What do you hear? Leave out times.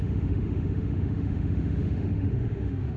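Class 158 diesel multiple unit heard from inside the carriage.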